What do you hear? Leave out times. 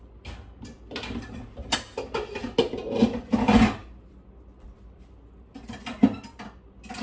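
Dishes and cutlery clattering: two spells of knocks and clinks.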